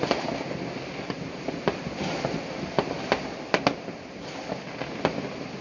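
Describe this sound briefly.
Fireworks and firecrackers going off across a city at night.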